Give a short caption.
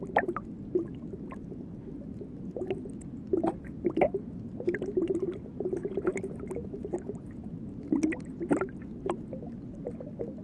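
Underwater bubbling and gurgling: a steady low wash of water with many irregular pops and clicks.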